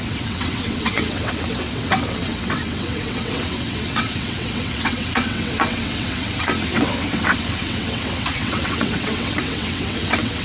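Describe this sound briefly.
Offal sizzling on a flat steel griddle, with a metal spatula clicking and scraping against the plate.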